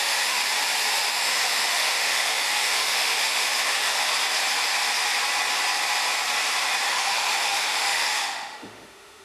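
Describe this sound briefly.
Handheld electric hair dryer running steadily, an even rush of blown air, used to dry a poodle's coat.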